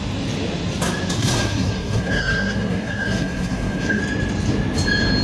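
ER9M electric multiple unit rolling slowly in along the platform. Two sharp, heavy wheel knocks come about a second and a half apart, the kind of knock the uploader puts down to a wheel flat. From about one and a half seconds in, a steady high-pitched wheel squeal sets in over a low hum.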